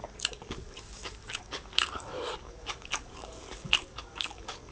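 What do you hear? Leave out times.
A man eating by hand, chewing and crunching his food, with many small sharp mouth clicks and crunches coming irregularly throughout.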